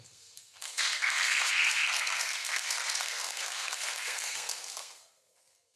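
Audience applauding, starting about half a second in, holding for about four seconds and dying away near the end.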